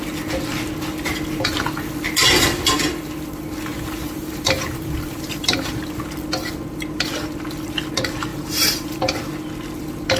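Two wooden spatulas tossing and stirring vegetables in a wok, with irregular scrapes and knocks against the metal. The loudest knock comes about two and a half seconds in, over a steady low hum.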